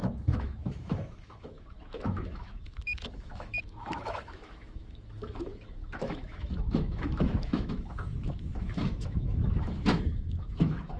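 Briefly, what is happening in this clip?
Small waves lapping and slapping against the hull of a small fishing boat, with uneven wind rumble on the microphone and an occasional knock against the boat.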